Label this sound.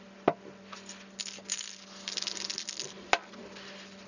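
rag rubbing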